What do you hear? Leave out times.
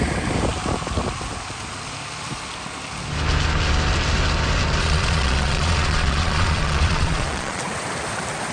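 Pickup truck driving on a wet gravel road, its tyres rolling and splashing through puddles, with the engine running underneath.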